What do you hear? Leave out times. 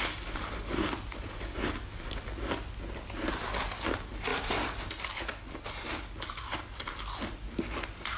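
Packed white snow ice being bitten and chewed: dense, irregular crisp crunching.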